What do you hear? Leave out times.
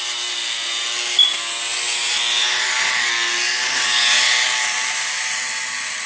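Model switcher locomotive running around a loop of track.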